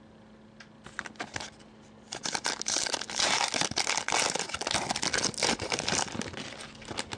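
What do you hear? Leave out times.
Trading cards handled with a few light clicks and taps.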